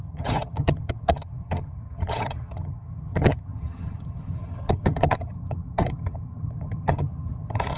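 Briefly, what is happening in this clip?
Ratcheting 8 mm wrench clicking in quick, uneven strokes as it drives the self-tapping screws that hold the blower motor to its plastic housing. A steady low hum runs underneath.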